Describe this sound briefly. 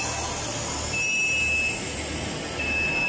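Snack production line machinery running in a factory hall, with a steady low pulsing hum.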